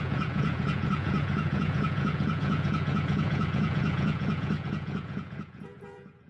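Diesel truck engine idling with a rapid, even chugging beat, fading out over the last couple of seconds.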